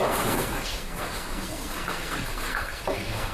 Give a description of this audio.
In the evening. Walking on the gravel path to the abbey church accompanied by some other visitors. Clervaux, Abtei St. Mauritius, Kiesweg, Am Abend. Auf dem Kiesweg zur Abteikirche laufend, begleitet von einigen Besuchern. Clervaux, abbaye Saint-Maurice, chemin en graviers, Le soir. Marche sur le chemin en gravier vers l’église de l’abbaye, accompagné de quelques visit, Project - Klangraum Our - topographic field recordings, sound objects and social ambiences